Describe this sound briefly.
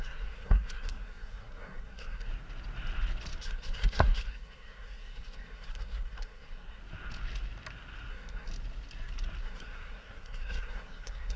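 Downhill mountain bike running fast over a rough, rocky dirt trail: low wind rumble on a helmet-mounted camera's microphone under the steady clatter and rattle of the bike.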